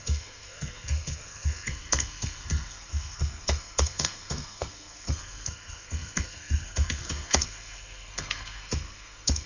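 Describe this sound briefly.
Typing on a computer keyboard.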